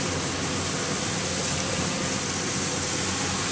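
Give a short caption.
Kubota combine harvester running steadily as it cuts and threshes rice, its engine and machinery giving a continuous even drone.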